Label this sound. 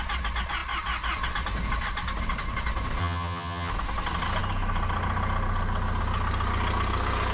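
car engine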